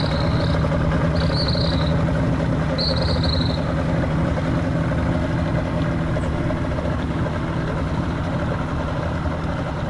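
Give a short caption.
Yamaha 115 Enduro two-stroke outboard motor running at low speed as the boat pulls away from the dock.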